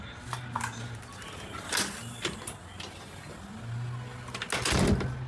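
Clicks and knocks: one sharp click about one and a half seconds in, then a louder clatter of several knocks around four and a half seconds in, over a low steady hum.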